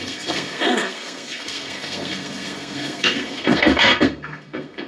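Flat metal cheese grater being handled and put down on the table: a sharp clatter a little after three seconds in, then a quick run of scrapes and knocks, over a steady hiss.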